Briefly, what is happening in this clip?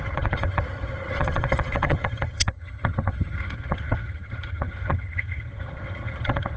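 Mountain bike clattering and rattling down a rough trail, a rapid, uneven run of knocks and rattles from the bike over roots and rocks, with a few brief quieter stretches.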